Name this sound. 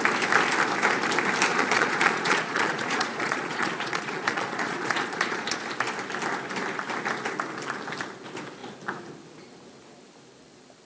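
applause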